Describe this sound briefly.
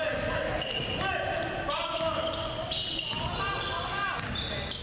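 Basketball game sounds in an echoing gym: the ball dribbling on the hardwood, sneakers squeaking in short chirps, and players calling out.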